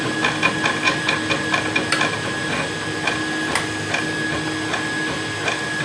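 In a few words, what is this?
lock pick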